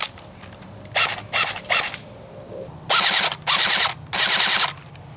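Airsoft electric rifle (Colt M4A1 AEG) firing in bursts: two brief bursts about half a second in, then three louder bursts of about half a second each, a rapid ratcheting buzz of the gearbox cycling. A couple of sharp clicks come just before, as a fresh magazine goes in.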